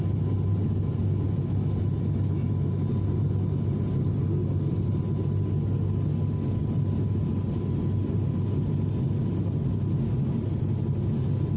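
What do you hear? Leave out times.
Steady cabin drone of a high-wing turboprop airliner's engines and propellers, heard from a window seat: a deep, even hum with a faint steady whine above it.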